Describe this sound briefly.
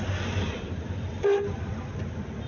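Steady engine and road rumble of a vehicle on the move.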